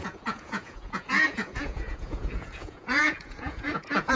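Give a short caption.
A flock of domestic ducks quacking repeatedly in short calls, getting louder and busier.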